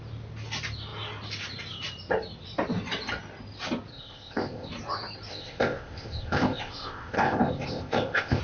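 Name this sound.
wooden dummy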